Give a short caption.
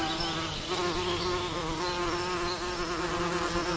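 Bumblebee buzzing steadily, the hum wavering a little in pitch.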